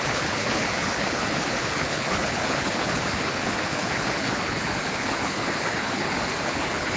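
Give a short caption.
Waterfall cascading over rocks.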